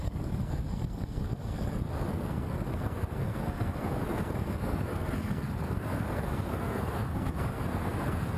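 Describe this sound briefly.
Wind rushing over the microphone of a camera on a moving motorcycle, a steady heavy low rumble, with the motorcycle's running and road noise blended beneath it.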